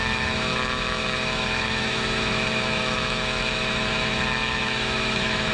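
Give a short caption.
Powered parachute's engine and pusher propeller running steadily in flight, an unchanging drone, with gusty wind rumbling on the microphone.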